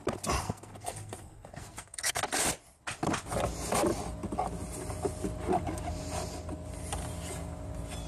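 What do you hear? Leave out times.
Hand work on plastic and rubber parts under a car's hood: irregular sharp clicks and knocks with scraping and rubbing between them, as connectors, hoses and the air intake duct are handled and fitted.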